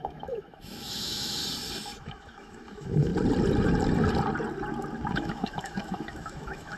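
Scuba diver breathing through a regulator underwater. A hissing inhale comes about a second in, followed a second later by a burst of exhaled bubbles rumbling out for a couple of seconds.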